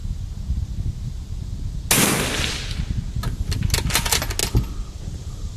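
A single .22 LR rifle shot with a short echo about one and a half seconds in, followed a second later by a quick run of about seven sharp clicks, over a steady low wind rumble.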